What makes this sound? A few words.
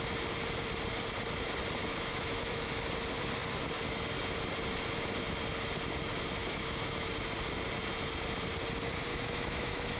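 magnetic drill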